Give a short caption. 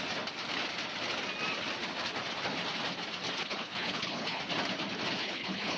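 Heavy rain pouring down in a steady, loud, unbroken hiss.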